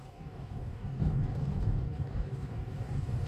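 Car engine and road rumble heard from inside the cabin while driving, growing louder about a second in as the car picks up speed.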